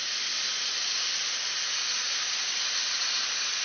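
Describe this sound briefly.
Victor pattern-tracing oxy-fuel cutting torch burning through 5/8-inch steel plate: a steady, loud hiss of the oxygen jet at the tip.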